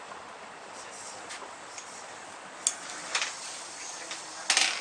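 Steady running noise inside a moving Metro Trains Melbourne suburban electric train carriage, with a few sharp clicks and a louder clatter about four seconds in.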